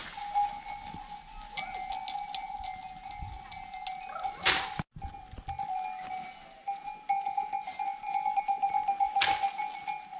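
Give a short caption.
Bells on a grazing flock of sheep and goats ringing steadily.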